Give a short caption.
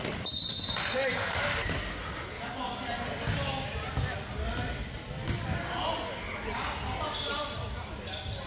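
Basketball game in a gymnasium.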